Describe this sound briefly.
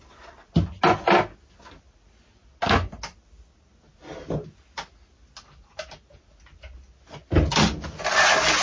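Manual coffee grinder and coffee beans.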